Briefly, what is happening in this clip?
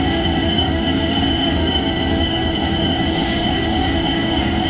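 EMD WDG-4D and WDG-4 diesel-electric locomotives idling, their EMD 16-710 two-stroke V16 engines giving a steady low rumble under a constant high whine.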